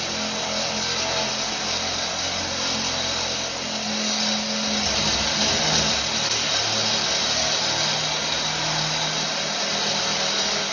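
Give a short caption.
Model of Hero's steam engine (aeolipile) running: a steady hiss of steam from its spinning jets over a gas burner, with a low mechanical hum.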